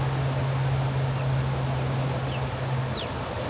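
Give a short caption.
Turbulent whitewater rushing below a dam, a steady hiss.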